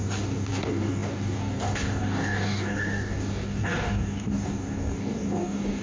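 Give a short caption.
Footsteps and knocks as a metal yard gate is passed through and shut, heard as scattered clicks and thumps over a steady low hum and a faint steady high whine.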